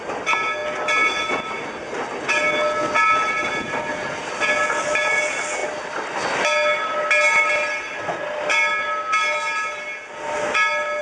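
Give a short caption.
Steam locomotive No. 97, a 2-8-0 Consolidation, rolling slowly past with its bell ringing in pairs of strokes.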